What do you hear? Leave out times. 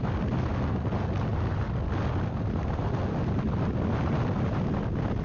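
Steady wind noise on the microphone of a Harley-Davidson motorcycle cruising at road speed, over the low rumble of its engine.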